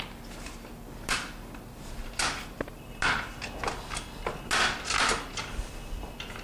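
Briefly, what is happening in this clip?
Plastic adjuster arm being worked onto a KitchenAid dishwasher's wire top rack by hand: a dozen or so irregular sharp plastic clicks and knocks against the rack.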